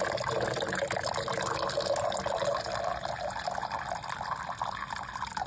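Water pouring and splashing into a steel bowl of small fish, with a busy trickling and crackle; it cuts off abruptly near the end.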